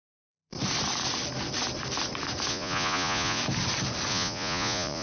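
Scratching and rubbing on a rough surface, starting about half a second in and going on in uneven bursts with small clicks.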